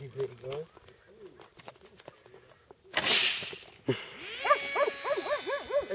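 A model plane launched off a simple ramp: a rushing whoosh about three seconds in, then a quick run of rising-and-falling high cries.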